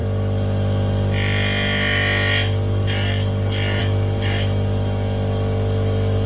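Union tool and cutter grinder running steadily while its wheel grinds the end of an endmill, taking a light 0.04 mm cut for the secondary relief on the end cutting faces. The grinding comes as one longer pass a little over a second in, then three short passes in quick succession.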